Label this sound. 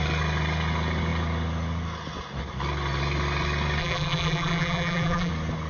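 truck engine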